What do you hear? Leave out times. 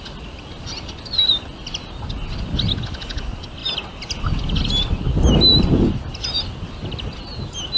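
Small finches chirping and twittering, many short high calls overlapping.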